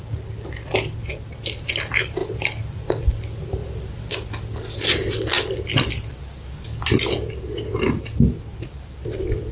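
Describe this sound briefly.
Bites into a flaky-crusted Portuguese egg tart and chewing: scattered crisp crunches of the pastry among softer chewing.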